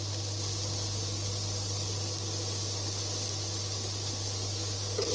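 Steady electrical hum with a constant fan-like hiss, typical of an induction cooktop running under a pan of cabbage and onion.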